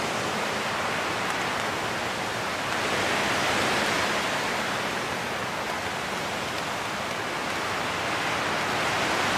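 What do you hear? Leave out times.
Storm wind gusting through the trees and rain on the tent fly, heard from inside the tent.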